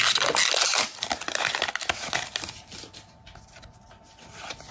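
Foil booster pack wrapper crinkling and tearing as it is pulled open, loudest in the first second and thinning to light rustles, dying away about three seconds in.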